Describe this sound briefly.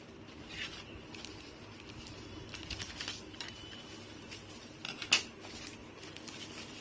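Plastic packaging being cut and unwrapped by hand: a courier bag and bubble wrap crinkling and rustling, with scissors snipping and irregular clicks and taps, a few of them sharper.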